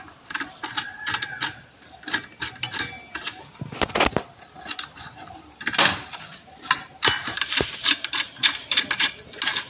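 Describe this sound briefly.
Irregular small metal clicks and clinks of a brush cutter's clutch shoes, spring and fittings being handled and seated by hand.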